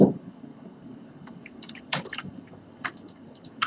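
Computer mouse clicking now and then as links and the address bar are selected, over a faint steady low hum, with one louder dull thump about a quarter-second in.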